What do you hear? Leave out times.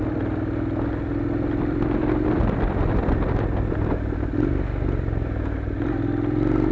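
Honda NC700's 670 cc parallel-twin engine running under way on a gravel track, its pitch rising and falling with the throttle and climbing sharply several times as the bike accelerates. Tyres and chassis clatter and knock over the loose stones.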